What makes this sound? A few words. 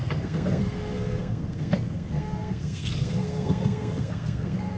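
fishing reel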